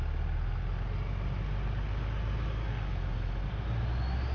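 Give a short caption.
MAN Lion's City GL NG 323 articulated bus, its diesel engine running with a steady low rumble.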